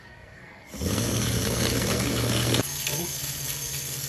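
Small DC toy motor with a plastic propeller fan switching on about a second in and running with a steady buzzing whir. Near the three-second mark it gets quieter and its pitch rises slightly, then it runs on steadily.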